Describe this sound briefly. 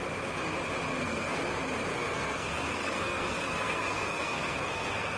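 DD51 diesel-hydraulic locomotive hauling 12-series passenger coaches, rolling slowly past at close range: engine running, with wheel-on-rail rumble.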